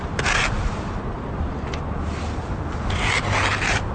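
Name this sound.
stick in snow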